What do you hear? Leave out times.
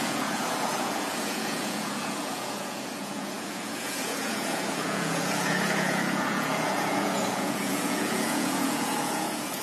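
Motor vehicles passing.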